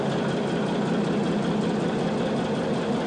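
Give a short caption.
A ship's main engine running steadily, heard close up in the engine room as a loud, even machine din.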